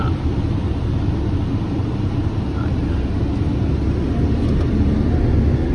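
Steady low rumble of a car on the move, heard from inside the cabin: engine and road noise.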